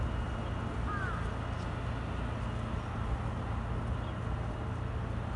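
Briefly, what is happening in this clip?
Steady low rumble of a rail yard.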